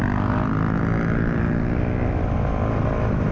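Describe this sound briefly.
Motorcycle engine running under way, with heavy wind rush on the microphone.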